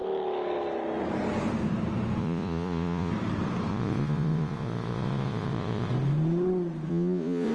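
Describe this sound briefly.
Lamborghini Gallardo Superleggera's V10 with an aftermarket Tubi exhaust, loud, accelerating and revving as the car pulls away. Its pitch climbs and falls in long sweeps.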